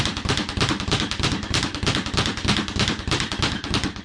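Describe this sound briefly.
Speed bag being punched continuously against a wooden rebound board.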